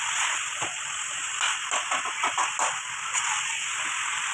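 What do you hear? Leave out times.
Pork sizzling in a steel kadai while a metal spatula stirs it, with sharp clinks and scrapes of metal on the pan.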